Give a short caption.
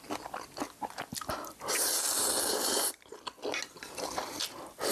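Close-miked eating sounds.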